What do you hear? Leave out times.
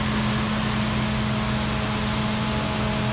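Claas Lexion 430 combine harvester running under load while threshing rapeseed: a steady diesel drone with several constant whining tones.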